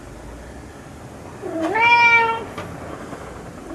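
Domestic cat meowing once, about two seconds in: a drawn-out meow that rises at the start and then holds its pitch.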